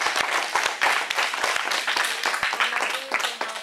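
Audience applauding, the clapping thinning out near the end as voices come in.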